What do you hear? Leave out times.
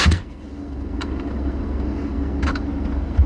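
A Ryobi AirStrike cordless nailer firing brads into a plywood sheet, six shots in two groups of three.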